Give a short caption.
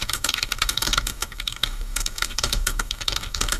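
Fast, continuous typing on a computer keyboard at about 90 words per minute: a rapid, unbroken run of key clicks with only brief breaks.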